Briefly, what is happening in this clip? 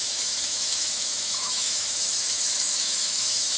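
Masala-coated fish sizzling steadily in shallow oil on a hot non-stick tava.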